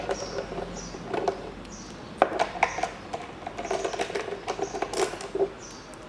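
Socket wrench on an extension undoing the valve-cover bolts of a Mitsubishi 4B10 engine: scattered sharp metal clicks, then a rattling run of quick ticks from the tool being spun about four seconds in. Short high chirps come and go in the background.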